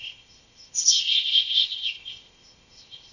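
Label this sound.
songbird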